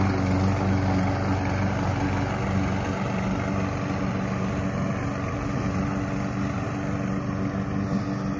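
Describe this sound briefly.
Briggs & Stratton single-cylinder engine on a Toro 22-inch Recycler walk-behind mower running steadily at cutting speed while it mows grass, with the engine note holding an even pitch.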